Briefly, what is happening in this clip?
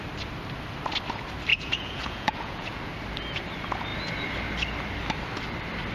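Tennis balls popping off racket strings and bouncing on a hard court.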